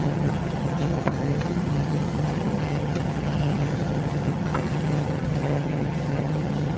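Thickened mushroom and port sauce simmering in a pan with a steady sizzling hiss. A wooden spoon stirs chunks of beef tongue through it, tapping lightly against the pan a few times.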